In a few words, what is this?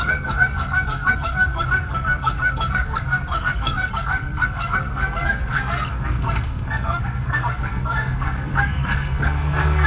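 goose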